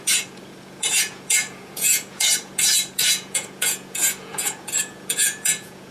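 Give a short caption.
Metal fork clinking and scraping against a cast iron skillet as it pushes clarified butter around to melt it. The clinks come irregularly throughout.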